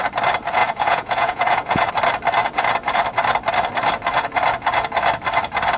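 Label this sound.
clock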